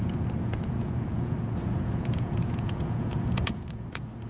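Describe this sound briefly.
Wood fire of dry sticks and branches crackling, with scattered sharp pops and snaps over a steady low hum.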